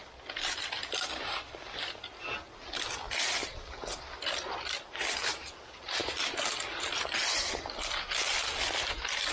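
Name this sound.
footsteps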